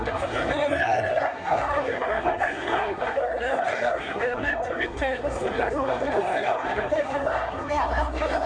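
Many voices talking over one another at once: a crowd's chatter, loud and continuous.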